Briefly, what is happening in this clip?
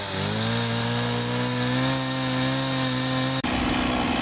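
Petrol chainsaw running at high revs while carving wood; its engine note dips and climbs back several times.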